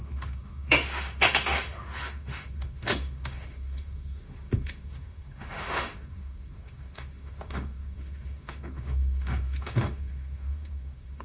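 Kinetic sand crunching and crumbling as fingers press and break it apart around a plastic bottle, in irregular soft rustling bursts with a few sharp clicks of the bottle being handled, over a steady low hum.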